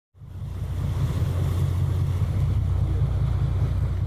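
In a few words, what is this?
camera shutter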